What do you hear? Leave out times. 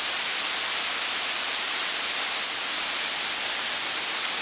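Heavy rain falling steadily on a wet paved parking lot, an even, unbroken hiss of drops hitting asphalt and puddles.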